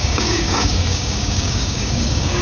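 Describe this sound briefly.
Roti-and-potato snacks deep-frying in hot oil in a kadhai, sizzling steadily.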